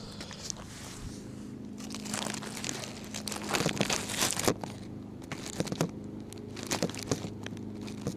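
Crunching and crackling of playground wood chips close to the microphone, with scattered sharp clicks and knocks, the loudest a little under four and a half seconds in, over a faint steady hum.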